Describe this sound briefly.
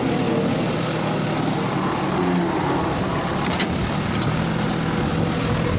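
JCB backhoe loader's diesel engine running under load while the digging arm works, its engine note stepping up and down in pitch several times.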